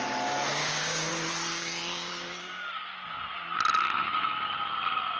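Mitsubishi Lancer Evolution rally car powering past on loose gravel, its engine revving through gear changes over a heavy spray of gravel and tyre noise, fading about two and a half seconds in. A sharp knock follows about a second later, then a more distant rally car engine revving up and down.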